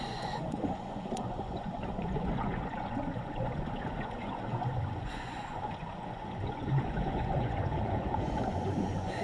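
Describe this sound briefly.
Underwater sound of a scuba dive.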